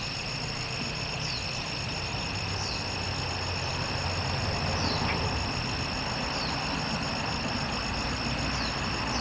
Taomi Ln., Puli Township - Bird calls
Bird calls, Frogs chirping
Zoom H2n MS+XY